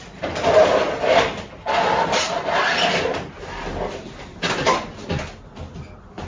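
Handling noises from repotting a plant: two stretches of rustling and scraping, as of roots, soil and a plastic pot being worked by hand, then a couple of sharp knocks about four and a half seconds in.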